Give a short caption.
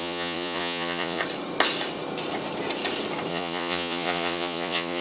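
Dry wine yeast shaken from a foil sachet into a glass jug of apple juice: faint rustling and small ticks over a steady hiss.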